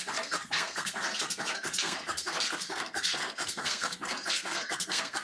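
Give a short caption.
Old Ruston Hornsby stationary diesel engine running steadily under load, driving a flour mill, with a fast, even mechanical clatter that never lets up.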